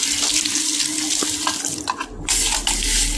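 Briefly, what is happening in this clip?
Water spraying from a garden hose's pistol-grip spray nozzle onto plants and soil, a steady hiss and patter.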